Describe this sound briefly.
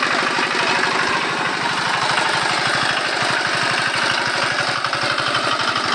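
Small single-cylinder engine of a walk-behind power weeder running steadily under load, with a fast, even knocking beat as the tines work the soil. Its sound drops out for an instant a few times.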